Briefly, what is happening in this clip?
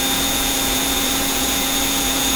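Doosan Puma 300C CNC lathe's gear-head spindle running, a steady machine hum with a high whine.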